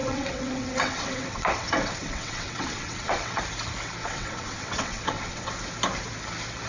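Pork belly and green beans sizzling in a frying pan, stirred with a wooden spoon that knocks against the pan in irregular sharp taps.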